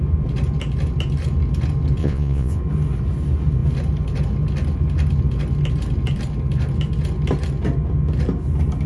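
Juki industrial sewing machine with a steady low hum, with scattered light clicks and knocks as the webbing strap is stitched and handled at the needle.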